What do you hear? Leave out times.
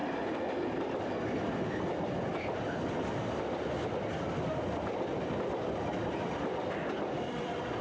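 Container flat wagons of a freight train rolling past at close range: a steady, loud noise of steel wheels running on the rails.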